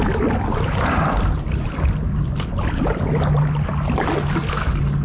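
Kayak paddle strokes in shallow water, with water trickling and dripping off the blade and a couple of sharp knocks, the clearest about four seconds in.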